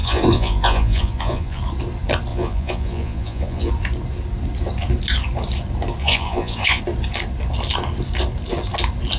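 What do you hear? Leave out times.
Close-miked eating: a person biting and chewing crisp fried food, with many sharp crunching crackles throughout.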